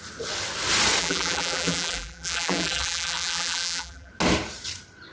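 Rustling and rubbing as a laptop is handled and turned over on bubble-wrap packaging. The sound comes in two long stretches of hiss and a short one near the end.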